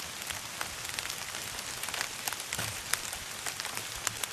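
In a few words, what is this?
woodland ambience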